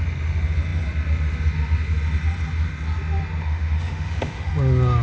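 Low, steady rumble of a vehicle's engine heard from inside its cabin. A single sharp click comes about four seconds in, and a voice starts briefly near the end.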